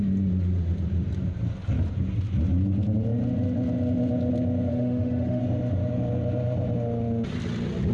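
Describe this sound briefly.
Exhaust notes of supercars and hypercars, among them an Aston Martin Vulcan's V12, as they drive slowly past one after another on wet tarmac. The engines hold low revs.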